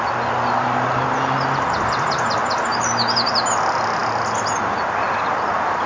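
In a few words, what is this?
steam locomotive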